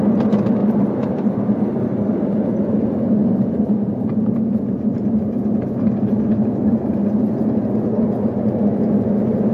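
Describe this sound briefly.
Miniature Hunslet steam locomotive running with a wagon of rails, giving a steady rumble of small wheels on the track under the engine's steam.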